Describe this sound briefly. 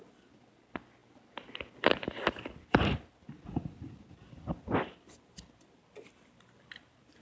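Elevator buttons being pressed by hand: a cluster of clicks, knocks and rustling from fingers and the handheld phone at the metal button panel.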